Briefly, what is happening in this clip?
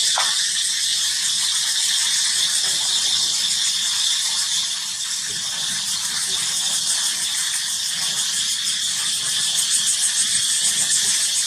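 Cicadas buzzing steadily, a high-pitched pulsing drone.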